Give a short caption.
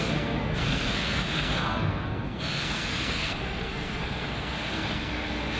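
Factory hall noise.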